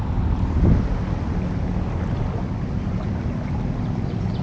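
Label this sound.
stream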